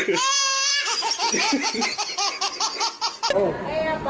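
A baby laughing hard: a high squeal, then a fast, regular run of laughs, about six a second, that cuts off suddenly near the end.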